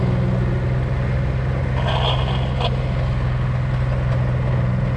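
Steady low engine drone of the slow-moving vehicle carrying the camera across the paddock, with a brief louder rush of noise about two seconds in.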